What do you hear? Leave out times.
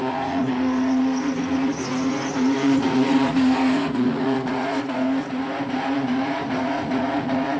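V6 Holden Commodore doing a burnout, engine held at high revs while the rear tyres spin and squeal.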